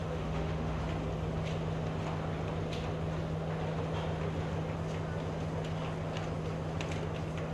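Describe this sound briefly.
Steady low drone of an idling diesel train engine, with the murmur of a crowd on the platform over it.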